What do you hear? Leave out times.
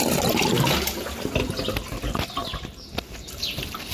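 Homemade toilet flushing.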